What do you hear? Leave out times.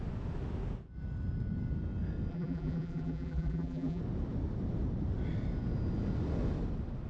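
Rushing in-flight wind on a paraglider's harness-mounted camera microphone, a heavy steady low rumble during a SAT manoeuvre.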